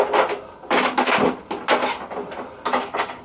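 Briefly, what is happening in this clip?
Hands handling wiring and plastic parts at the front of a motorcycle.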